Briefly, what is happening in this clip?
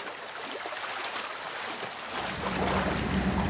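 Waterside ambience fading in: a soft hiss of water and breeze.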